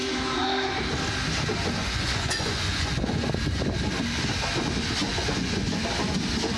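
Union Pacific Big Boy No. 4014, a 4-8-8-4 articulated steam locomotive, passing close by: a chord-like blast of its whistle cuts off about a second in, then the steady rumble and clatter of its running gear and wheels on the rails.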